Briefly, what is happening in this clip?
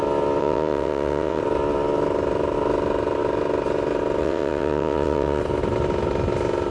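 Yamaha F1ZR's two-stroke single-cylinder engine running at a steady cruise, heard from the rider's seat over wind and road rumble. The engine note holds one pitch.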